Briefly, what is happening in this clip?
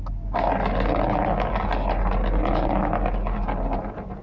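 Ball rolling around the plastic track of a circular cat scratcher toy, knocked along by a cat's paw: a sharp knock.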